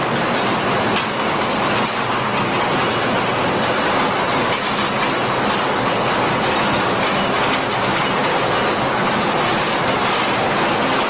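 Pneumatic chips packing machine running: a loud, steady mechanical clatter from its bucket conveyor and chain drive, with a sharp click every few seconds.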